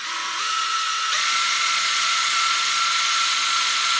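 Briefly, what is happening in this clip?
Cordless drill with a fresh 5/64-inch bit drilling out a post in a Hot Wheels car.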